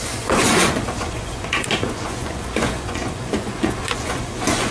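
Scattered light clicks and knocks as a plastic glue jug and a plastic tub are handled and set down on a table. The loudest knock comes about half a second in, with a short rustle after it.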